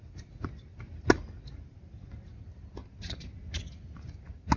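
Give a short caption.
Tennis rally: sharp pops of the ball off racket strings and bounces on the hard court.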